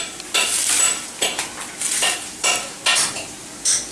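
Tableware clattering on a dinner table: an irregular string of knocks and clinks, about two a second, from steel tumblers and plates being handled.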